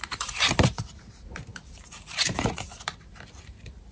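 Tarot cards being drawn and laid onto a table: faint rustling and soft clicks of card stock, in two bursts, just before a second in and again past halfway.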